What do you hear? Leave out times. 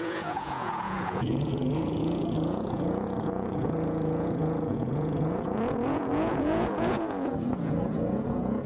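Drift cars sliding at speed, their engines revving up and down again and again over the rush of skidding tyres.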